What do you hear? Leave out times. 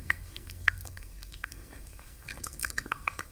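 Close-miked ASMR mouth sounds: a continuous run of small wet lip and tongue clicks and smacks with inaudible whispering, in the muffled fishbowl style, over a steady low hum.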